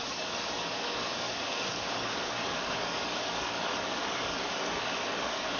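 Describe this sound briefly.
John Deere CTS combine harvester running steadily while cutting and threshing winter barley: a continuous engine and machinery drone with steady hums.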